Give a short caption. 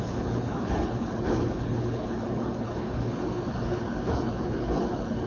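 Hankyu 1300 series electric train standing at an underground platform, its onboard equipment humming steadily, with a few short clicks and knocks.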